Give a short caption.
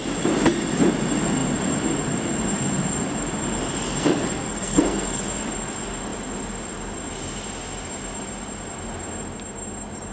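Diesel multiple-unit trains.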